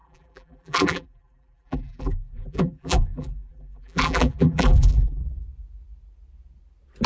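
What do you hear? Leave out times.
The tailgate and newly replaced rear lock of a VW Passat B8 estate being tested: several clicks and knocks.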